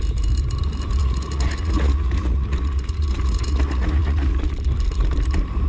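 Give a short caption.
Mountain bike riding fast over a dirt forest trail: constant wind rumble on the mic, the bike rattling and knocking over roots and stones, and a high buzz that comes and goes several times.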